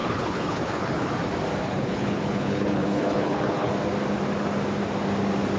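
Loud, steady rushing of big breaking surf and wind on the microphone, with a low steady engine hum joining underneath about one and a half seconds in.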